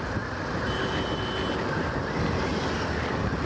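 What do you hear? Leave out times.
Wind buffeting the microphone on a moving motorcycle, with the bike's engine running underneath.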